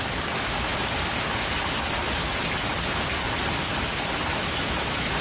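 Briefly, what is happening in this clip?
Steady rain falling, an even hiss with scattered single drops ticking through it.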